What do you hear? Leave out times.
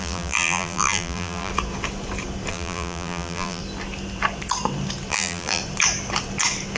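Close-up sounds of a person eating nasi kandar by hand: chewing with frequent wet mouth clicks and smacks.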